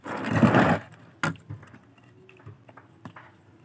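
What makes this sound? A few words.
rooster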